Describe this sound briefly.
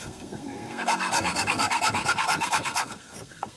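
Hardwood being cut with a hand saw, in several runs of quick back-and-forth strokes with short pauses between them.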